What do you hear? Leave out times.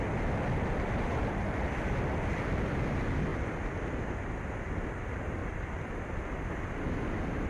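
A Bixler 2 electric RC plane in flight, heard from its onboard camera: a steady rush of airflow noise.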